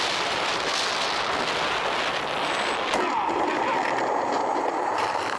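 Wind rushing over the onboard microphone of a landing RC plane, with a knock about three seconds in as it touches down. It then scrapes and rattles along the ground, with a faint steady whine, until the sound drops off at the very end.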